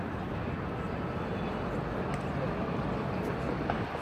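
Crowd chatter: many people talking at once in a steady babble.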